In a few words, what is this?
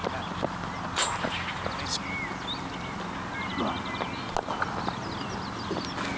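cricket bat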